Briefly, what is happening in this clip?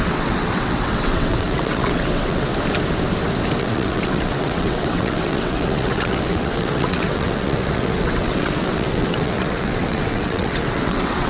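Steady rush of a shallow stream flowing over rocks close to the microphone, with small, scattered splashes as hands move in the water.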